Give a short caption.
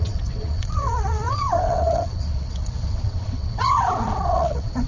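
Newborn Labrador puppies whimpering and squeaking in their sleep: four short, wavering cries over a steady low hum.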